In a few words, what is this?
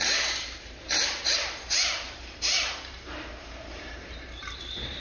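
machinery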